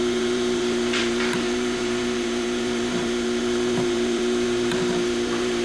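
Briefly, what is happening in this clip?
Steady electrical mains hum.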